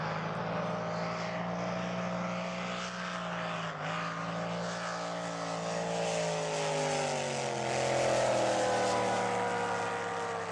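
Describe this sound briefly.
Blown (supercharged) engines of unlimited displacement-class racing powerboats running hard, a loud, continuous engine note.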